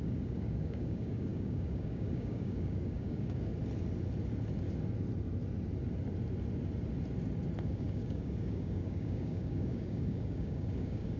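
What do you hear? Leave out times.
Jet airliner cabin noise in flight: a steady, unchanging low rumble of engines and airflow heard from inside the cabin.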